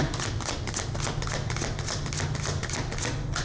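A tarot deck being shuffled by hand, cards slapping and sliding over each other in a fast, even run of light clicks.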